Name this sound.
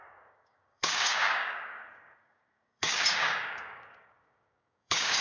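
carbine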